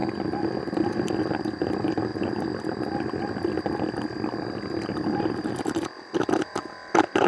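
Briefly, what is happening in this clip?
Suction tube drawing honey and air out of stingless-bee honey pots, a steady gurgling hiss.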